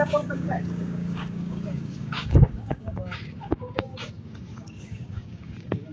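A few short, high-pitched yelping calls in the first second, then scattered knocks and clicks, the loudest a single thump about two and a half seconds in.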